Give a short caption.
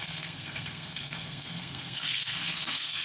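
A metal spatula clicks against a stainless frying pan a few times.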